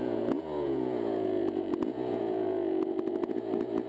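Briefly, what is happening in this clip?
Single-cylinder two-stroke engine of a 2005 Yamaha YZ250 dirt bike, revving up and dropping off again and again as the rider works the throttle, with clattering and knocks from the bike over rough trail.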